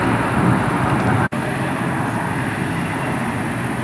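Steady low rumbling outdoor background noise, cutting out for an instant about one and a half seconds in.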